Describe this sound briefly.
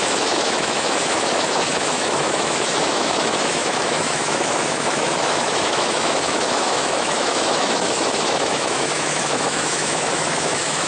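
Steady rushing hiss of water and wake.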